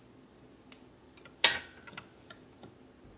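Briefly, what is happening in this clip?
Small hard clicks and knocks of a plastic air filter housing being screwed back onto a plasma cutter and handled.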